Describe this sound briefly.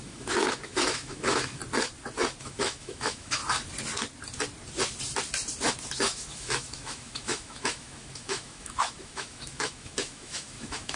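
Crunching and chewing of crispy fruit and vegetable chips.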